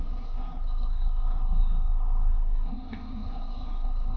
Brookwood Rise, Northside, Dublin, Irlande - in the DART going to Howth
Field recording in the DART, Stop Stations, Going to Howth
Recording Gear : Primo EM172 omni (AB) + Mixpre-6
Headphones required